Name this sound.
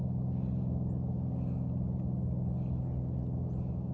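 engine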